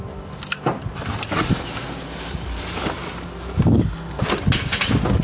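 Plastic bag and cardboard box rustling as charcoal briquettes are handled, then irregular clattering as the briquettes tip into a metal Weber kettle grill in the second half.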